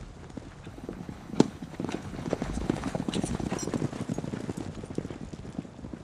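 Polo ponies galloping on arena dirt, a rapid jumble of hoofbeats that grows louder and denser from about one and a half seconds in as the horses pass close. One sharp crack stands out just before that.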